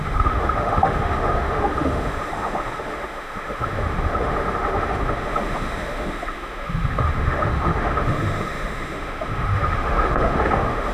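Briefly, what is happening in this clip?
Underwater audio on a scuba dive.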